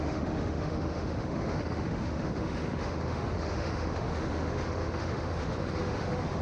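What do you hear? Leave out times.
Yamaha R3's parallel-twin engine with a full aftermarket exhaust, running at highway speed with a steady engine note.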